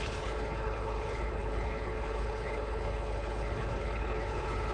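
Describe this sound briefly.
McCormick MTX150's 6.8-litre six-cylinder diesel running steadily under load while its McConnel hedge cutter's flail head works the hedge.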